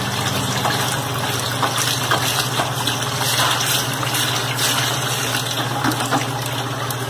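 Dissolved caustic soda solution being poured from a plastic bucket into cooking oil and stirred with a stick, a steady trickling and splashing of liquid: the lye going into the oil to start saponification for homemade liquid soap. A louder knock near the end.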